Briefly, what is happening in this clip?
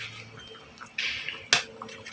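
Stainless steel spoon ladling coconut-milk stew out of an aluminium pot.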